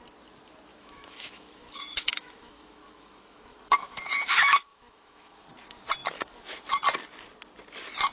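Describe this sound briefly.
Small brass clockwork movement, a Gluck Engineering 24-hour unit, running with rapid, even ticking. Several louder bursts of handling clatter break in as it is turned over in the hand.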